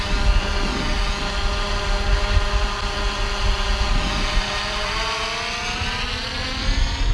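DJI Mavic Pro quadcopter's propellers whining as it hovers a few metres up, then rising in pitch about five seconds in as the motors speed up and it pulls away in sport mode. Strong wind rumbles on the microphone.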